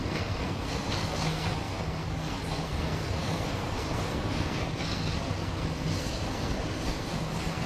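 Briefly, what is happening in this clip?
Freight train of autorack cars rolling past, a steady rumble of steel wheels on rail with repeated clacking over the rail joints.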